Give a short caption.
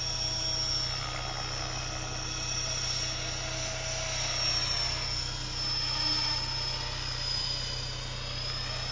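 Align T-Rex 500 electric RC helicopter with a Scorpion brushless motor in flight: a high steady whine from motor and rotor head, its pitch wavering up and down as it manoeuvres.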